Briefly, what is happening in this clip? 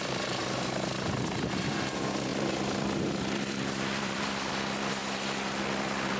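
Westland Wasp helicopter's Nimbus turboshaft and rotor running steadily as it hovers and settles onto grass, with a high turbine whine over the rotor's drone.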